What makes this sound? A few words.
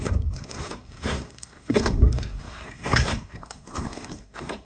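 slime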